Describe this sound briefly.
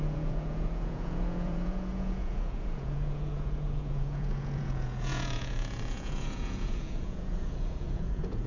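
Honda Civic Si's K20 four-cylinder engine under hard track driving, heard from inside the cabin, its note climbing and dropping with throttle and gear changes.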